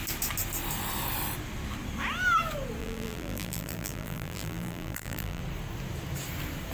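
A domestic cat gives a single drawn-out meow about two seconds in, its pitch rising and then falling, during a tense standoff with another cat. A few faint clicks sound around it.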